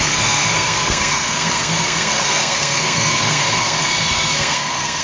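Large sawmill band saw running and cutting jackfruit-wood planks: a steady whine over a hiss of sawing. A high tone drops away about four and a half seconds in.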